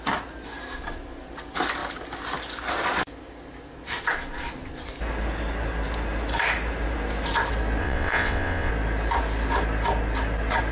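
Kitchen knife chopping an onion on a wooden butcher-block surface: scattered knocks that settle into steady, quicker chopping of about three strokes a second near the end. Before that, soft snapping and rubbing as broccoli florets are broken apart by hand.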